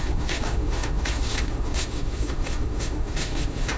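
A deck of tarot cards shuffled by hand: a run of quick, irregular card flicks and rustles.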